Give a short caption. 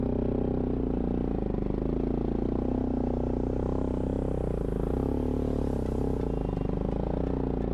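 Motorcycle engine running steadily under load on a rough off-road climb, with some rattling.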